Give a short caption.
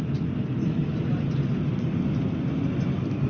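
Interior noise of a Yamako highway bus on the move: a steady low rumble of engine and road noise.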